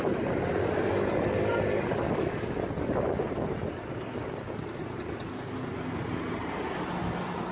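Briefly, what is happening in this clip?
Road traffic heard from a motorcycle riding through slow city traffic: cars, a bus and the motorcycle's own engine running together as a steady rumble.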